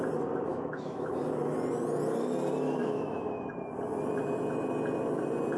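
Radio-controlled CAT 140H model grader driving, a steady mechanical whir from its drive, with a faint thin whine that rises about one and a half seconds in and then holds.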